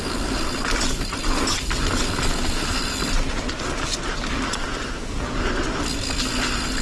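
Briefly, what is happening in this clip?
Mountain bike rolling fast down a dirt singletrack: tyres on packed dirt and leaves, with chain and bike parts rattling over bumps and a deep rumble on the mounted camera's microphone. A thin high buzz comes and goes.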